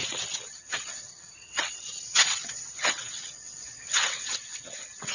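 Footsteps crunching irregularly through dry leaf litter, about one every half second or so, over a steady high-pitched drone of insects.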